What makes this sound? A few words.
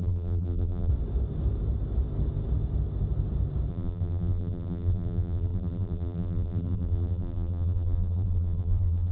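car driving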